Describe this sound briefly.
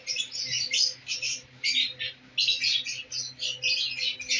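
Lovebirds chattering.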